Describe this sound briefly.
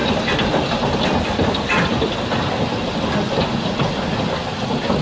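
Heavy hailstorm with rain: a steady rush of falling rain and hail, dotted with irregular sharp knocks of hailstones striking hard surfaces.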